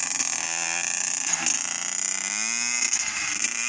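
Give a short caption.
Kawasaki KX60 two-stroke dirt bike.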